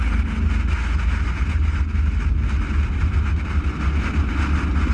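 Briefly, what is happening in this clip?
Race car engine running hard on track, heard from an onboard camera, with a heavy low rumble throughout and engine pitch shifting up and down.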